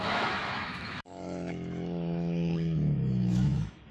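A big cat roaring: one long, steady call of about two and a half seconds that grows louder and drops in pitch near the end.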